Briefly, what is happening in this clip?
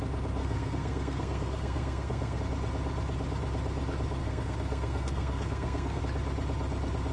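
An engine running steadily, a constant mechanical drone that does not change.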